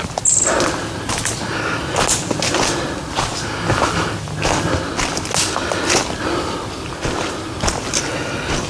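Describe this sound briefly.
Footsteps crunching through dry leaf litter and twigs on a forest floor: an irregular crackle of steps.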